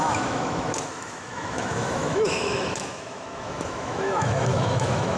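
Badminton footwork on a court floor: shoes thudding and scuffing as a player shuffles and lunges through shadow footwork, with two sharp smacks, about two seconds apart.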